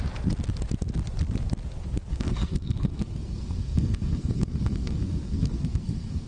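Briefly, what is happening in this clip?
A boat slides off its trailer with a rush of water while the pickup truck's engine runs and shifts in pitch as it pulls up the ramp.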